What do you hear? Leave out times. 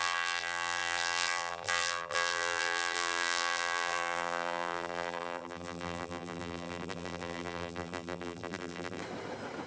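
A diesel locomotive's chime horn sounding one long, drawn-out blast over the rumble and clickety-clack of passing railcars.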